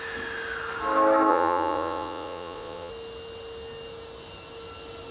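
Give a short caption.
Osaka Metro 23 series subway train departing.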